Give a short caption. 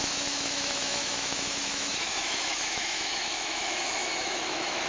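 Super stock pulling tractor's turbocharged diesel engine at full throttle, pulling the weight-transfer sled down the track.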